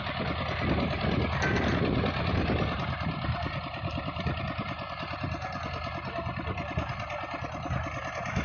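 Fishing boat's engine running steadily with a fast, even beat, growing louder for a second or two near the start.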